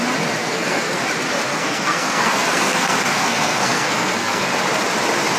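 Steady, even hiss-like background noise with no distinct events.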